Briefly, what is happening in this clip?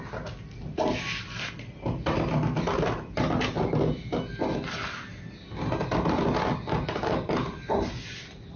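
Scissors cutting through brown pattern paper along a curved line: a run of uneven snips and crunches of the blades closing on the paper.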